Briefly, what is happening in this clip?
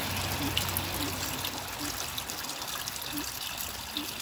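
Small pond waterfall splashing and trickling steadily into the pool.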